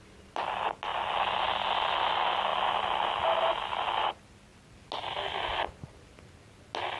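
Handheld ham radio transceiver's speaker bursting into static three times, each burst opening with a sharp click as the squelch breaks. The first burst lasts about four seconds, the second under a second, and the third begins near the end.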